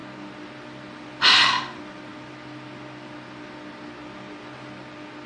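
A woman's quick, sharp in-breath close to the microphone, about a second in, during a pause in her talk.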